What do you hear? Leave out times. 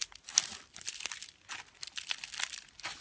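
Floam slime, thick with small polystyrene foam beads, being squeezed, stretched and pressed between fingers.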